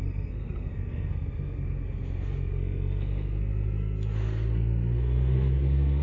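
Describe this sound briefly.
Kawasaki Z900's 948cc inline-four engine running on the road.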